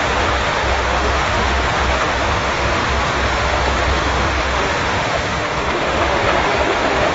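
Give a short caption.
Shallow stream running steadily over pebbles and stones where it enters a lake.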